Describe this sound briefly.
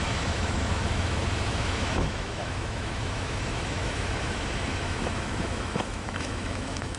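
Steady low rumble and hiss of a departing coal train rolling away down the line, slowly easing off.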